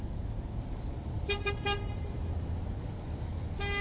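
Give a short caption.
Car horn honking in a series.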